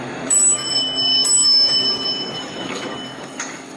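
Elevator arrival chime: two bell-like dings about a second apart, the second ringing on and fading, as the cab reaches its floor.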